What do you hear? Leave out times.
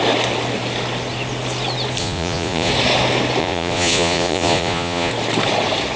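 Elephants sloshing and splashing through a shallow muddy waterhole, with scattered sharp splashes or knocks and a few faint bird chirps.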